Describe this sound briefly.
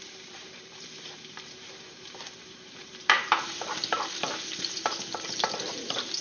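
Minced garlic sizzling in hot oil in a nonstick wok, stirred with a wooden spatula that scrapes and taps against the pan.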